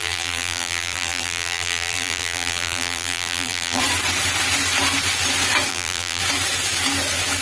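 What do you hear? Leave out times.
Mashed potato frying in ghee in a steel kadhai, sizzling steadily while a metal spatula stirs and scrapes it, with scattered clicks of the spatula against the pan. The potato is being roasted for aloo halwa.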